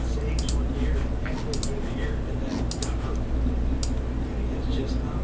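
Computer mouse clicking: a run of light, irregularly spaced clicks over a faint steady low hum.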